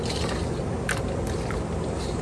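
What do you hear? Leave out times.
Hands kneading and squeezing stingray pieces in chili-sauce marinade in a stainless steel bowl: wet squishing with scattered sharp clicks.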